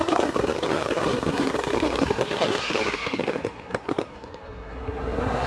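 Fireworks display recorded on a camera's built-in microphone: many shells bursting and crackling at once in a dense run of pops. It thins out and drops away about four seconds in, then a rush of noise builds again near the end.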